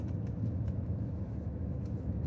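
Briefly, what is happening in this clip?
Road vehicle in motion heard from inside, a steady low rumble of engine and tyre noise.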